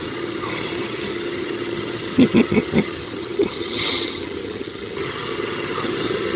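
BMW R1200RT's boxer-twin engine running steadily as the motorcycle rolls along at town speed. The engine note steps up slightly about five seconds in.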